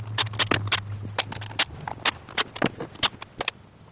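Rapid sharp clicks of tool work as bolts are backed out of an engine's timing chain cover, about four or five a second and thinning out near the end, over a low hum that fades about halfway through.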